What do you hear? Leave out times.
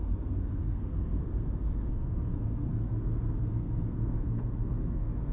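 Car driving on a road: a steady low rumble of road and engine noise.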